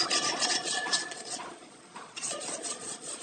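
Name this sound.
scraping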